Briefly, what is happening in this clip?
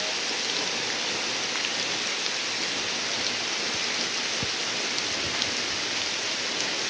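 Waterfall water spilling and dripping down a mossy rock face, a steady splashing hiss like heavy rain.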